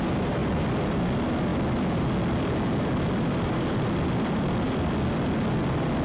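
Steady, loud airflow and engine noise inside the flight deck of an Airbus A340 on final approach to land, as picked up by a camcorder's microphone.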